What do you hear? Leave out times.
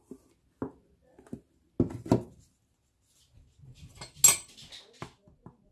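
A plastic measuring cup scooping flour and knocking against a clear plastic storage container, giving irregular dull knocks and taps with soft rustling of flour.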